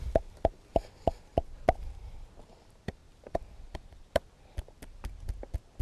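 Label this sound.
massage slaps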